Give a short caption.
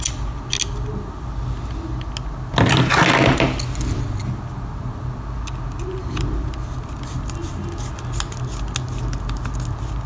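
Small clicks and taps from the hard plastic housing of a disassembled PlayStation 4 controller and the small metal tools handled with it.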